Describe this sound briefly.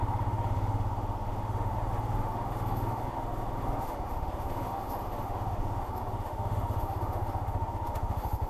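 Motorcycle engine running steadily under way, a continuous low rumble of even firing pulses.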